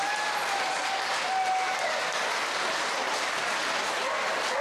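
Steady applause from a crowd in a large hall, with a voice faintly heard underneath.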